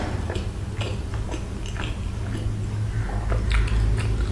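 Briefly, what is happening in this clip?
Close-miked chewing and biting of a mouthful of bhatura (fried bread) with chole (chickpea curry). Many short mouth clicks come at an uneven pace.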